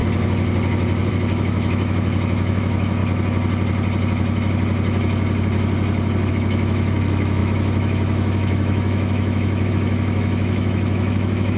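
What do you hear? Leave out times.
1980 Chevrolet Cheyenne's original 454 big-block V8 being cranked by the starter in an 18-degree cold start after sitting untouched for a couple of months.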